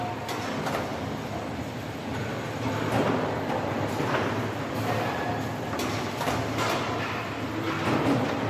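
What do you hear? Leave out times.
Lumber stacking machine running: a steady mechanical drone with repeated knocks and clatters as its lift lowers a stack of short wooden boards onto a roller conveyor.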